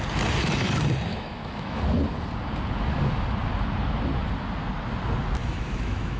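Wind buffeting the microphone with a steady low rumble, over which a kick scooter's wheels roll across the pumptrack rollers, loudest about a second in as the rider passes close, with a short thump a little after two seconds.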